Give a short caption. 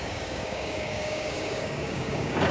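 Kobelco SK200 hydraulic excavator's diesel engine running steadily.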